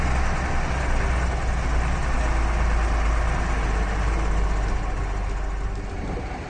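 Truck engine running steadily with a deep drone and rumbling, fading away near the end.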